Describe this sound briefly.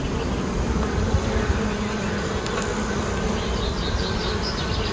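Honeybees buzzing in a steady hum around open hives and freshly cut honeycomb.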